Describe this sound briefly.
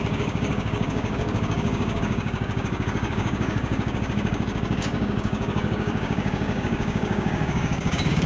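Gasoline engine of a Woodland Mills HM130 portable bandsaw sawmill running at a lower speed.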